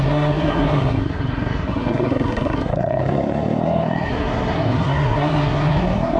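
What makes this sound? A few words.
dirt bike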